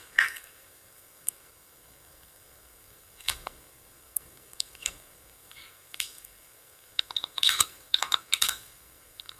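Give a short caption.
Close-up handling sounds of makeup being worked over a glass dish: scattered small plastic clicks, taps and scrapes.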